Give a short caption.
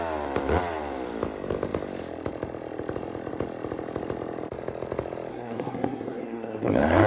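McCulloch 550 two-stroke chainsaw cutting through fir at a steady, loaded pitch.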